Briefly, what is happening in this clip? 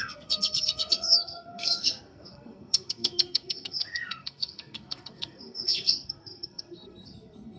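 Scaly-breasted munia singing: high thin whistled notes, fast runs of dry ticks and short down-slurred notes, in several phrases.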